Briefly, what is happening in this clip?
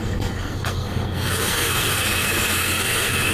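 A drag on an e-cigarette's dripping atomizer.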